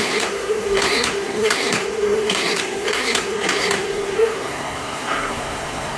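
A camera shutter firing about seven times at uneven intervals, each shot a quick double click, over an even rain-like hiss. A steady tone runs beneath the clicks and stops about four and a half seconds in.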